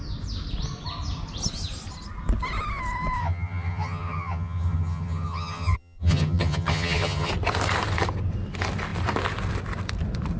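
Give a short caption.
A kitten meowing again and again, short meows that rise and fall in pitch. Later come rustling and sharp clicks of a plastic food tub being handled.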